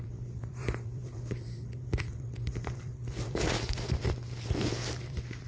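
Handling noise as a recording device is moved: faint scattered clicks and taps, with a short rustle near the middle, over a steady low hum.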